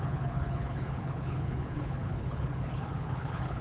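Steady low mechanical hum, like an engine running nearby, with no change in pitch or level.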